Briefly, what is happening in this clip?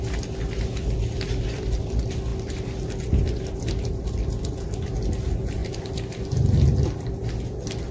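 Four-week-old golden retriever puppies eating soft food from stainless steel pans: faint wet lapping and smacking with many small scattered clicks, over a steady low hum.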